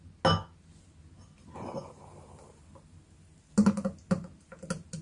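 Smoothie poured from a blender jar into a glass, with glass and jar clinking: a sharp clink about half a second in, a soft pour around two seconds in, then a quick run of taps and knocks over the last second and a half.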